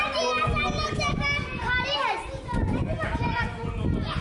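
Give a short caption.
Many children shouting and calling out over one another, a continuous chatter of young voices at play.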